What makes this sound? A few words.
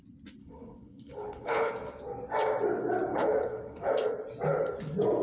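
dog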